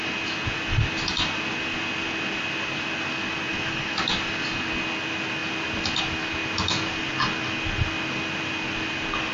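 Computer mouse clicking: a handful of short, sharp clicks spaced a second or two apart, some in quick pairs, over a faint steady electrical hum.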